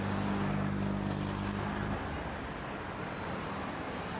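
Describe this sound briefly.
Road traffic noise.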